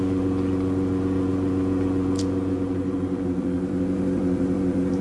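A steady low hum made of several held tones, with one faint short tick about two seconds in.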